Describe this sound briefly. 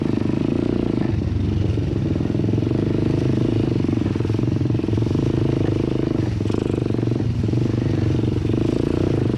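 Motorcycle engine running at a fairly steady speed, with occasional knocks and rattles.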